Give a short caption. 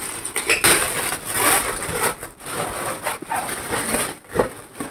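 Metallic foil gift wrap crinkling and tearing as it is pulled open by hand, in irregular rustles and crackles.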